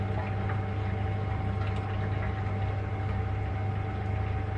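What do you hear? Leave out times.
Small brewing pumps running with a steady low hum and a faint higher whine, while sparge water trickles and splashes as it circulates into the mash tun.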